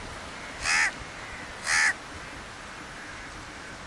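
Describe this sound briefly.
Crow cawing.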